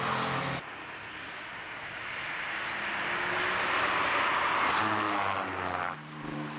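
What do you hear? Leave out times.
Cars driven hard past on a race track, one after another: engine notes rising and falling as they accelerate and lift, with tires squealing through the corners. The sound changes abruptly several times as one pass gives way to the next.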